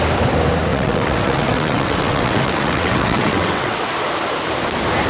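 O scale two-rail model steam locomotive (a Lobaugh 0-6-0 kit) running along the track: a steady rushing whir from its motor, gearbox and wheels on the rails. There is one faint click near the end.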